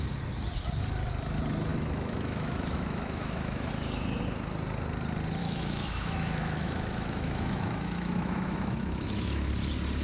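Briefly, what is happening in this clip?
Go-kart's small petrol engine running hard, heard from on board the kart, its pitch rising and falling again and again as the kart accelerates along the straights and slows into the corners.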